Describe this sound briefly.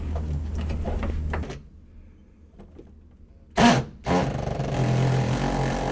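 Light metal clicks and rattles as a sheet-metal bracket is handled.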